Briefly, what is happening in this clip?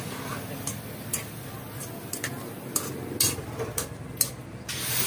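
A metal spoon clinking and scraping against a metal cooking pot as pork adobo with potatoes is stirred, giving irregular sharp clicks. A steady low hum and hiss run underneath.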